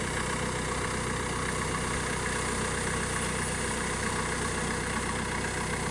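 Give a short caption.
Nissan FJ02A25U diesel forklift engine running steadily.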